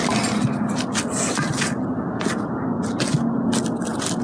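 Scattered light wooden knocks and rustling in dry leaves as split firewood is handled and the axe is set down, with one sharper knock about one and a half seconds in.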